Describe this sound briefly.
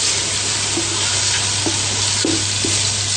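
Food frying with a steady sizzle in an aluminium rice cooker pot, stirred with a wooden spatula that knocks and scrapes sharply against the pot.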